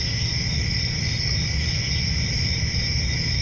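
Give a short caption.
Steady chorus of crickets chirping, a night-time outdoor ambience, with a low rumble underneath.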